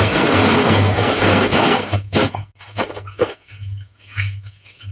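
Rustling and crinkling of a rolled-up poncho and plastic sheeting being unwrapped by hand: a dense rustle for about the first two seconds, then scattered quieter rustles and small clicks.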